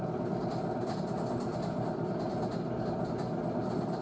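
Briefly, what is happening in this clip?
ET2M electric train running at speed, heard inside the carriage.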